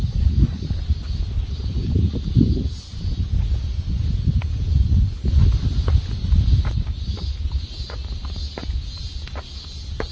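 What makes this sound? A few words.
cicadas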